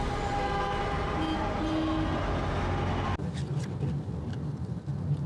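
Busy city street traffic of motorbikes and cars, heard from a moving car, with a brief horn note about one and a half seconds in. A little past halfway it cuts suddenly to the quieter engine and road hum inside the car's cabin.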